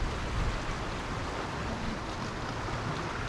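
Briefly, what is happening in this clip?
Sea waves breaking and washing on the shore in a continuous rush, with wind buffeting the microphone.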